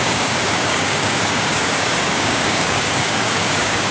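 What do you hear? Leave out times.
Large waterfall: a steady, even rush of falling water with a strong hiss.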